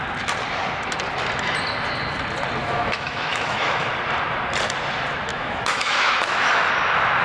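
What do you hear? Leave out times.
Ball hockey play: scattered sharp knocks of sticks and ball.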